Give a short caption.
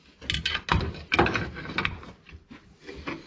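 Locking pliers and a metal throttle-control housing being handled and worked by hand: scattered metallic clicks and clinks.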